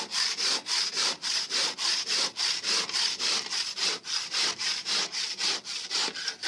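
Coarse-toothed hand saw cutting through a lightweight aerated concrete (AAC, hebel) block with rapid, even back-and-forth strokes, which die down near the end.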